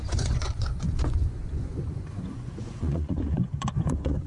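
Wind rumbling on the microphone, with knocks and clunks in a canoe as a just-landed bass is handled: a cluster near the start and more about four seconds in.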